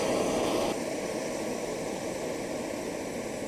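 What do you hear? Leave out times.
Handheld gas torch burning with a steady hiss, heating an old soldered copper-to-brass joint to melt the solder and take it apart.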